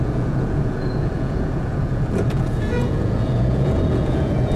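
Steady engine and road rumble heard from inside a vehicle moving through city traffic, with a sharp knock about halfway through.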